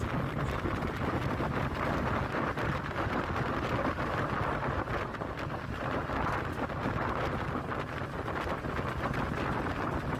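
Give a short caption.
Steady road and engine noise of a moving bus, with wind rushing in through the open window.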